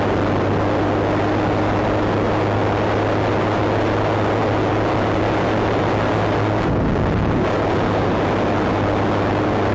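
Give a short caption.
Suzuki GSX-R 1100's inline-four engine running at a steady cruise under heavy wind noise on the microphone.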